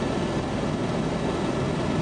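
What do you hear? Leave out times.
Helicopter in flight heard from inside the cabin: a steady, loud engine and rotor drone with a regular low rotor beat and a faint steady whine over it.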